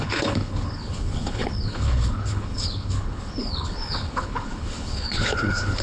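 A bird chirping: a string of short, high chirps that fall in pitch, roughly one or two a second, with a few light clicks and knocks in between.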